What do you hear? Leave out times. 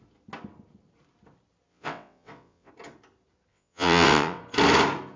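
Ryobi cordless impact driver hammering screws into a sheet-steel wall cabinet in five short runs.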